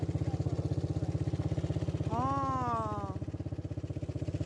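250cc Lida ATV engine running steadily with a fast, even pulse. About two and a half seconds in, a voice calls out briefly with a falling pitch over the engine.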